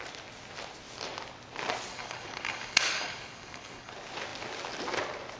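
Bare feet and bodies moving on padded exercise mats during an aikido throw and pin, with one sharp slap about two and a half seconds in, the loudest sound.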